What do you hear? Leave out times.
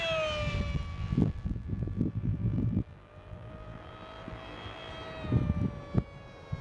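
ParkZone Stryker F-27Q RC flying wing's electric motor and propeller whining through high-speed passes.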